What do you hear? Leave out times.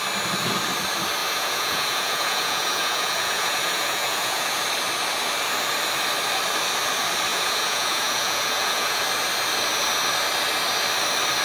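SEEKONE 1800-watt heat gun running on its low setting: a steady rush of fan and hot air, with a faint thin high whine.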